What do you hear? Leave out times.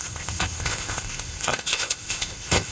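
Small folding camp table with wire legs being unfolded and set down on a tent groundsheet: about five sharp metallic clicks and knocks at irregular intervals.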